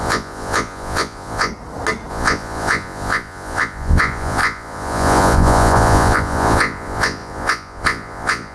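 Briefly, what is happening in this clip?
Hammer blows on a freeze plug driver, seating an expansion plug in a small block Chevy 350's block.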